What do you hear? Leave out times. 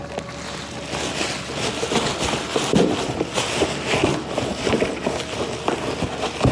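Packaging being unwrapped by hand: bubble wrap, paper and a cardboard box rustling and crinkling.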